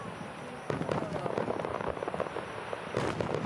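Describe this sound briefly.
Aerial fireworks display.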